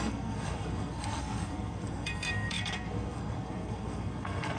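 Spatulas clinking and scraping against frying pans as chapatis are turned, with a quick run of sharp clinks about halfway through and a couple more near the end.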